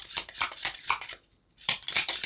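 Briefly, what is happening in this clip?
A deck of oracle cards being shuffled by hand: two runs of rapid clicking flicks.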